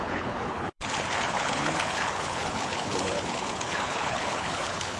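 Steady, crackling outdoor background noise, broken by a brief dropout about a second in.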